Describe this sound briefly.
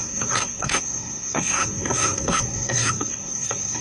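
A steady, high-pitched insect call, like crickets, runs through. Over it come irregular sharp knocks, taps and scrapes of bamboo being worked by hand with a knife.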